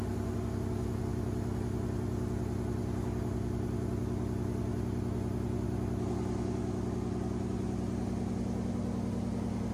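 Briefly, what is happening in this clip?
Caterpillar C15 Acert diesel of a 2011 Peterbilt 389 running while the truck is driven.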